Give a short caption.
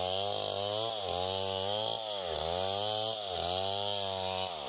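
Stihl 070 two-stroke chainsaw ripping a coconut palm log lengthwise into planks.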